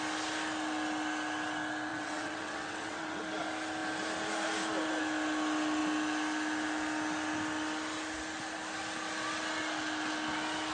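Vacuum cleaner running steadily, an unbroken motor hum with a strong steady tone.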